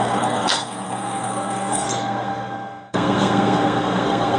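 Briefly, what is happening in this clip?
Milling machine running steadily, its motor humming with several steady tones while an end mill cuts a metal block.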